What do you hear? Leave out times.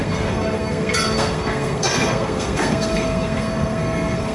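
Buffet restaurant ambience.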